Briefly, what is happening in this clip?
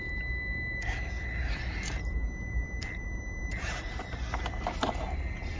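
Traxxas TRX4M 1/18 mini crawler climbing over rocks: its small electric motor and gears whine steadily at low throttle, with scattered clicks and scrapes as the tyres and chassis work over the stones.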